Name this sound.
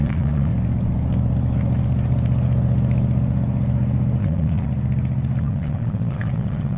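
motorboat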